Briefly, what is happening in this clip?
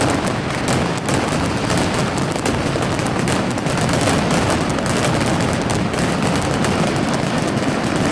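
Mascletà firecrackers, both strings of hanging tracas and ground-level batteries, exploding in a dense, unbroken barrage so fast that the bangs run together into one continuous rattle.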